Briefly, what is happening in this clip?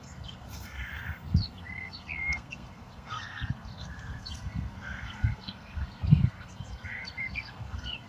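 Birds calling: many short, faint chirps and whistles, with a few harsher calls among them, over low rumble and occasional soft low knocks.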